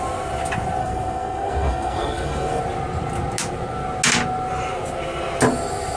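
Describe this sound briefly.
Rail-car chemical toilet flushing.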